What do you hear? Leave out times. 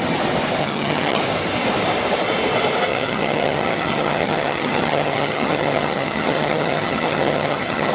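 A JR Freight EF210 electric locomotive hauling a long container freight train past, its wheels clattering rhythmically over the rail joints.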